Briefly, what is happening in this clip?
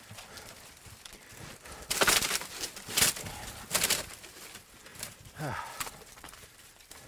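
Dry branches and brush crackling, snapping and scraping as people push through a dense thicket on foot.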